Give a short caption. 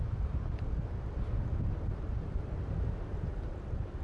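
Steady low rumble of wind on the microphone and city road traffic, heard from a moving bicycle.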